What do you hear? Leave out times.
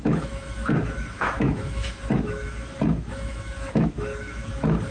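Direct-to-garment printer printing onto a T-shirt.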